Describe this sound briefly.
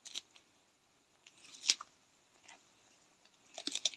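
A goat biting and chewing a fresh cucumber.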